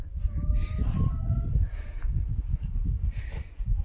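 Irregular low rumble of wind and handling noise on a handheld camera's microphone outdoors, with a few faint short high notes in the first two seconds.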